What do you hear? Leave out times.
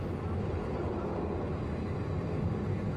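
Fokker 50 turboprop engines and propellers, with rumble from the runway, heard from inside the cockpit during the landing rollout: a steady, loud noise weighted to the low end.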